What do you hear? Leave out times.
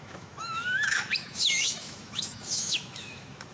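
Birds chirping: repeated clusters of quick, thin, high-pitched falling notes.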